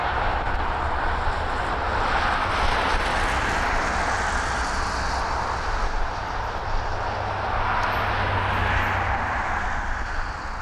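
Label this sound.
diesel locomotive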